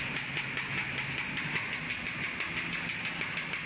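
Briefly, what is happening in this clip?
Manzoni Seriana 31 paper bag-making machine running at speed, its bag-forming mechanism giving a rapid, steady clatter.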